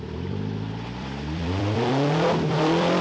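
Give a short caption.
Four-wheel-drive vehicle's engine revving hard in repeated bursts, pitch climbing and dropping, as it pushes through deep mud with wheels spinning and slinging mud.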